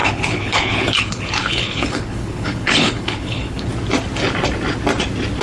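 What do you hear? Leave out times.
Biting and chewing of sauce-coated fried chicken wings, with meat pulled off the bone: irregular wet clicks and mouth smacks.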